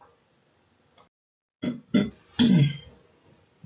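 A woman clears her throat about one and a half seconds in: three short sounds, each falling in pitch, after a stretch of near silence.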